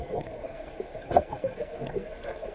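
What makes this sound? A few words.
water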